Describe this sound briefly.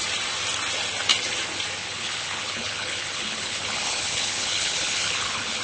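Jackfruit pieces sizzling in hot mustard-oil masala in a kadhai while being stirred with a perforated metal spatula.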